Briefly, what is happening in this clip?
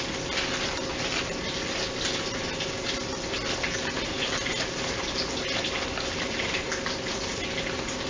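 Bacon sizzling in a frying pan: a faint, steady hiss with many small irregular pops and crackles, over a steady low hum.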